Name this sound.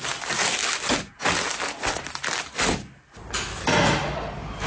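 plastic bag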